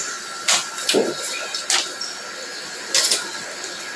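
A few faint, scattered taps and clicks from a cat climbing and pawing at the bars of a clothes drying rack hung with clothespins.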